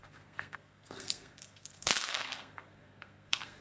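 A handful of dice thrown onto a gaming mat, with a sudden clatter about halfway through that dies away within a second as they roll and settle. A short click follows near the end.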